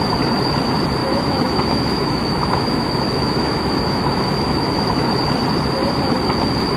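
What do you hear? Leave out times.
Steady rushing of stream water over rocks, with a constant high-pitched whine over it.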